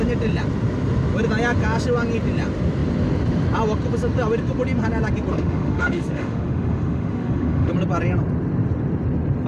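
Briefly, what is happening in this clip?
Steady road and engine noise inside a moving car's cabin, with a person's voice talking now and then.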